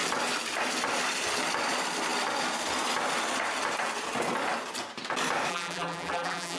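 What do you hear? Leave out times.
Skew chisel cutting a spruce spindle spinning on a treadle lathe: a continuous rough scraping and chattering of the tool against the wood. It breaks off for a moment now and then.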